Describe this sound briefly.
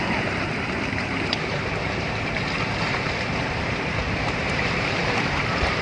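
Sea water washing over the shore rocks, with wind.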